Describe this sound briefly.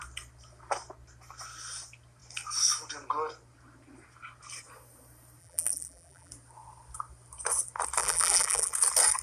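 Close-miked ASMR eating.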